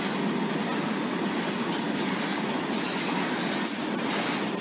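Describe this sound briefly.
Ro-Ro freight train of flat wagons carrying loaded lorries rolling past close by: a steady rush of wheels on rail.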